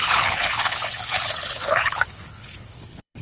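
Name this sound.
pouring water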